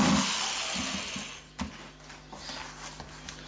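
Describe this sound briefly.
Power drill with a 3/8-inch bit boring drainage holes through the bottom of a garbage can.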